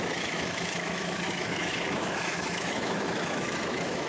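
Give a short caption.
Remote-control toy train running on its track: a steady motor hum with the rattle of wheels and wagons.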